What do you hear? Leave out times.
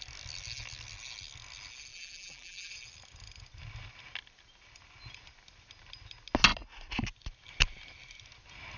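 Handling noise from a spinning reel being worked by hand while fishing, over low wind rumble on the microphone.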